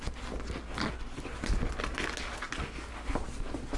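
Plastic film and paper of a rolled diamond-painting canvas rustling and crinkling as it is handled, in irregular bursts.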